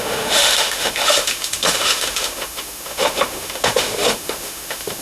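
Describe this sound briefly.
Hands handling foil trading-card packs: scattered clicks and rustles as the packs come out of the box.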